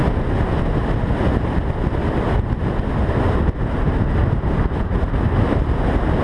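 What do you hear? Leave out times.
Steady wind rush over a roof-mounted camera on a car lapping a racetrack, with the car's engine and road noise blended underneath.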